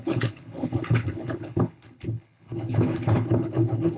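Plastic soda bottle being shaken hard in rapid strokes, with a brief pause about halfway through.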